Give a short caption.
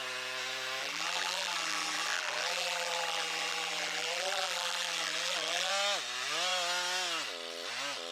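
Large Husqvarna two-stroke chainsaw running at high revs while cutting into a big tree trunk.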